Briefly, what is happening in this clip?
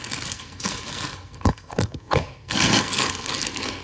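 Crinkling of a small bag of classic Lay's potato chips being handled, in repeated rustling spells.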